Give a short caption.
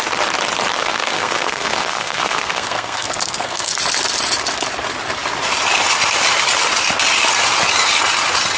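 Roasted coffee beans clinking and rattling as they are spooned from a plastic tub into a hand coffee grinder, over a steady crackling patter.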